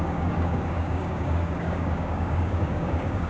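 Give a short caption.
Keihan 2600 series 0-bandai electric train running, with a motor and gear whine that rises slowly in pitch as the train gathers speed over the steady rumble of wheels on rail.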